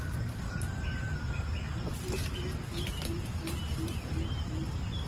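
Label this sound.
junglefowl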